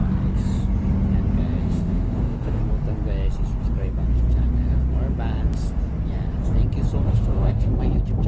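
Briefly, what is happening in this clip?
Steady low rumble and hum of a car driving along a street, recorded from the moving vehicle, with indistinct voices talking over it.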